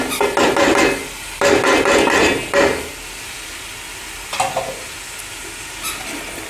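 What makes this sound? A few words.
stirring pot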